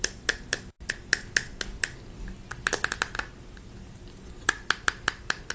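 Long fingernails tapping and clicking on a small plastic shot cup: a run of sharp taps about four a second, then two quick flurries of clicks.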